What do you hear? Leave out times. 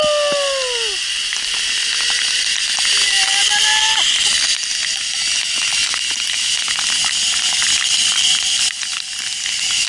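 Zip-line trolley pulleys running along the steel cable: a faint whine that slowly rises in pitch as the rider gathers speed.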